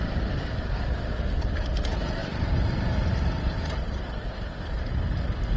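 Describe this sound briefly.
Motorcycle riding at steady speed: the engine running with a constant low rumble of wind and road noise on the handlebar-mounted microphone.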